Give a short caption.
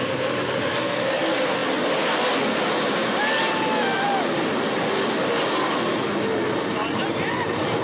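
A field of dirt-track race cars running at speed around the track, their engines a loud continuous drone that rises and falls in pitch, with crowd voices mixed in.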